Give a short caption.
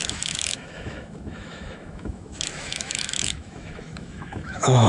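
Baitcasting reel being cranked while fighting a big hooked bass, heard as short, irregular bursts of clicks.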